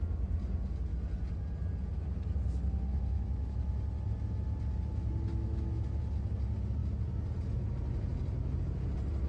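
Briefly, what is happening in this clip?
N class diesel locomotive heard from the cab as the train pulls away: the engine runs with a fast, even pulsing, and a deep rumble builds and grows louder as the train gathers speed.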